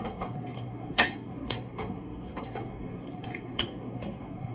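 Utensils clinking against dishes: a few short, sharp clinks, the loudest about a second in, another half a second later and a softer one near the end.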